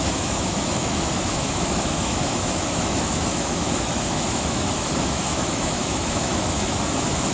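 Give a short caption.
Muddy floodwater rushing steadily down a stepped concrete spillway and churning into foam below it.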